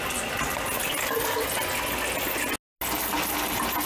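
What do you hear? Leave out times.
Steady hiss of running water with a few faint ticks.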